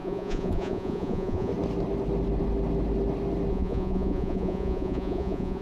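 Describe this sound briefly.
Steady low hum and faint hiss of room noise.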